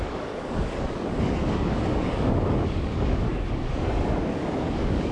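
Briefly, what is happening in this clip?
Ocean surf breaking and washing over a rocky shore, with wind buffeting the microphone. It is a steady, dense rush that swells and eases slightly.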